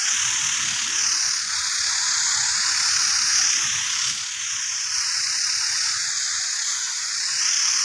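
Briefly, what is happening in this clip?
Sprayer nozzle hissing steadily as it sends out a fine mist of foliar spray over bitter gourd vines.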